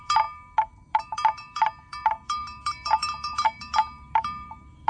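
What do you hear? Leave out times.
A metal bell on a grazing water buffalo, clanking in irregular clusters of rapid strikes with short pauses between.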